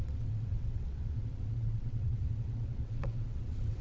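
Steady low hum of recording background noise between narrated lines, with one faint click about three seconds in.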